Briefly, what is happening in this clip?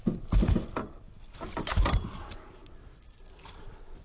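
Handling noise from unhooking a golden perch with pliers in a landing net: metallic jangling of the lure and pliers and knocks as the net and fish are moved about the boat deck. There are several separate clusters of rattles and thumps.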